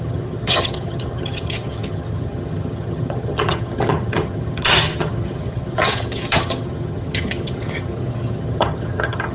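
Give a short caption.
Irregular light clicks and knocks as hard items are handled around an electric coil stove, including its control knobs being turned, over a steady low hum.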